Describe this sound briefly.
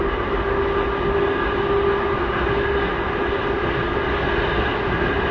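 Seibu 571 series electric train running at a steady speed, its nose-suspended traction motors and gears giving a steady multi-tone whine over the wheel and track rumble.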